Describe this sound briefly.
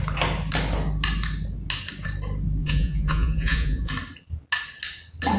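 A spoon tapping and scraping against a small cut-glass bowl as chopped tomato is knocked out of it.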